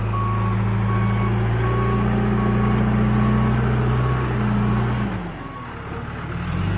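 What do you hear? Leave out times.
John Deere 310-series backhoe loader's diesel engine running under load as it pushes dirt. Its pitch holds steady through long stretches and drops briefly several times as the machine changes direction.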